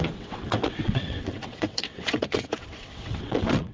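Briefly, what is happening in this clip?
Holden Jackaroo's rear side door being unlatched by its outside handle and opened, a run of sharp clicks and knocks from the latch and door.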